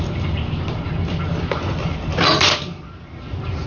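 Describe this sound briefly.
Flexible drain rod knocking and scraping against the concrete sides of a drain inspection chamber as it is pushed into a sewer outlet blocked with tissue.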